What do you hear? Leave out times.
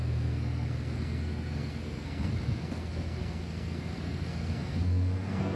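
A passenger train running, heard from inside the carriage: a steady low engine hum with wheel and track rumble.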